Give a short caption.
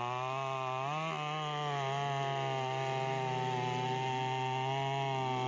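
Poulan Pro 655 boost-port two-stroke chainsaw running at full throttle while cutting through a large log. Its engine pitch wavers as it works in the cut.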